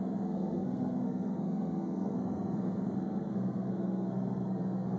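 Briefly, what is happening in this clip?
Steady drone of a twin-engine propeller airplane's engine and propeller in cruise, heard from inside the cabin: an even, low hum.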